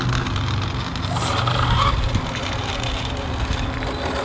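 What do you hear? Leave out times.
A motor vehicle's engine running, a steady low hum over street background noise.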